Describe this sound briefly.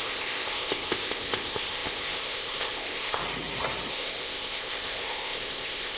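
A pepper mill grinding over a glass bowl, with a few small clicks early.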